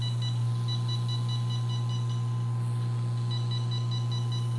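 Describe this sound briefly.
Nordlys FRAX 1940 fractional laser firing on the skin.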